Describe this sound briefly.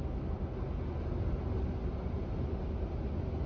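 Steady low rumble of a car cruising at freeway speed, heard from inside the cabin: tyre and road noise with engine hum.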